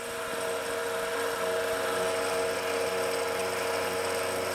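Sherline mill spindle driving a four-flute serrated roughing end mill through the edge of half-inch 6061 aluminum plate in a 40-thou side cut. A steady whine over an even cutting hiss.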